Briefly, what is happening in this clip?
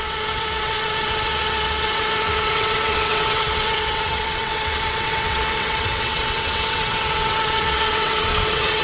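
Saab 9-5's B205 2.0-litre turbocharged four-cylinder engine running, with a steady whine held at one pitch over it: the strange noise the owner is trying to trace.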